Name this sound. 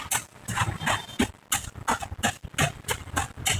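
tool tapping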